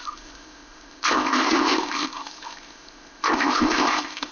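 Lake waves splashing against the pier's rock breakwater, three separate splashes about two seconds apart, each dying away within a second or so.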